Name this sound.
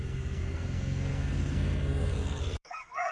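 sled dogs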